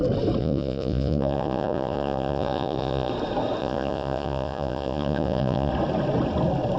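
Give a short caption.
Underwater noise picked up through a camera housing: a scuba diver's exhaled bubbles rumbling and crackling steadily.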